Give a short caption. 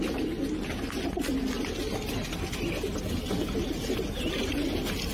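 Several pigeons in a loft cooing together, a continuous low overlapping cooing with a few faint clicks.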